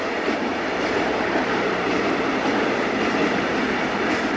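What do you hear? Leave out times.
A train running on the rails with a steady rumble and clatter.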